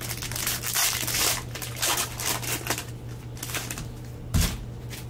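A Panini Contenders football card pack being torn open, its foil wrapper crinkling in a run of quick tears and rustles, then a single thump a little before the end.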